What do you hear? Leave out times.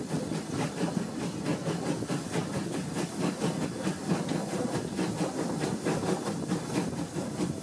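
Steam-hauled train running, heard from an open carriage window: a steady mix of locomotive steam, carriage wheels on the rails and rushing air.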